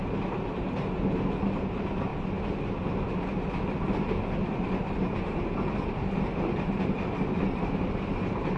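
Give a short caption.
Mustard oil expeller running steadily.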